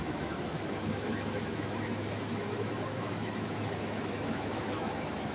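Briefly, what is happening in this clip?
Rice mill machinery running steadily while milling palay into rice: an even mechanical drone with a low steady hum underneath.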